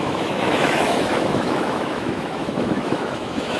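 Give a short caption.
Wind buffeting the microphone of a camera riding on a moving bicycle, over street traffic.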